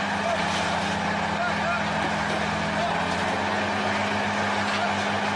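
A heavy truck's diesel engine running steadily, with a constant low drone under a wash of noise. Indistinct voices of onlookers are heard behind it.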